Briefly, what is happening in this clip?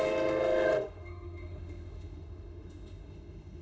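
Diesel locomotive air horn of a CSX SD70AC sounding a series of blasts for a grade crossing.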